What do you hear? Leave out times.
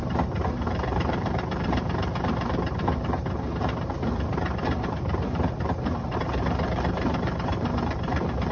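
Black+Decker 0.9 cu ft portable top-load washing machine running: a steady motor hum with a fast, continuous rattle of vibration.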